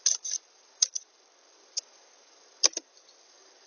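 Computer keyboard keys being typed and a mouse button being clicked: about half a dozen short, sharp clicks, scattered irregularly, some in quick pairs.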